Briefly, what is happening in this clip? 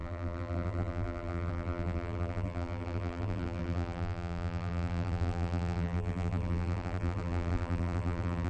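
Honda Transalp XL650V's V-twin engine running steadily while riding, under a steady rush of wind and road noise.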